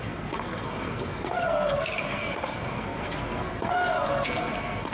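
Tennis rally: a serve and then sharp racket strikes on the ball, about one a second. Three of the strokes come with a loud player's shriek that holds and then falls in pitch.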